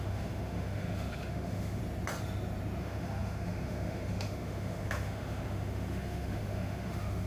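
A few sharp clinks of a plate and pot as cooked koshari is scooped by hand onto the plate, over a steady low hum.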